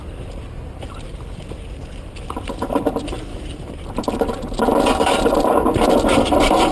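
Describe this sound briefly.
Bicycle rattling and clicking as it rides over a rough dirt trail.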